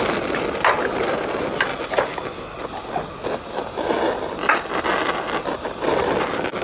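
Wooden banku stirring stick working a thin corn-dough mixture in an aluminium pot, scraping along the pot with a few sharp knocks against its side, the loudest about half a second in. A steady rush of wind on the microphone runs underneath.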